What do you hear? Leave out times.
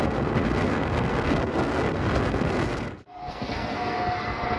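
Express train of ICF coaches running fast, heard from an open coach door: a steady loud rush of wheel, track and wind noise.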